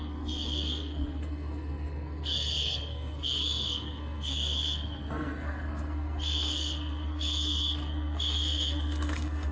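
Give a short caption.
A building fire alarm sounding its evacuation pattern: sets of three high beeps, a pause.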